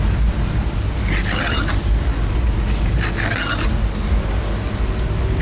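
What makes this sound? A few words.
spatula scraping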